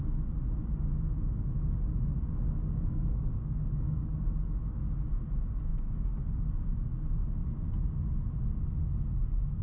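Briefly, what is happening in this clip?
Renault Trafic van driving at steady speed, a continuous low rumble of road and engine noise.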